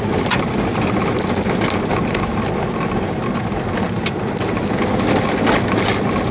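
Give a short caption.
Car driving on an unsealed sandy gravel road, heard from inside the cabin.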